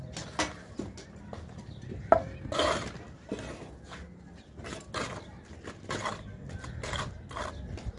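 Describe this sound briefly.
Mason's steel trowel scraping mortar and tapping on bricks during bricklaying, with short irregular clinks and knocks as the bricks are set.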